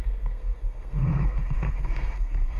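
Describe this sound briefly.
Wind rumbling steadily on a GoPro's microphone during a ride along a road.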